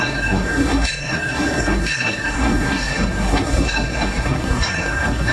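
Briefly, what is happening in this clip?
Cab sound of the C.K. Holliday, a 4-4-0 steam locomotive, running: a loud, steady rumble and hiss.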